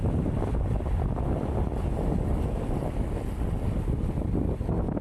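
Wind buffeting the microphone in a steady low rumble while riding along a concrete road, with the running noise of the vehicle mixed in.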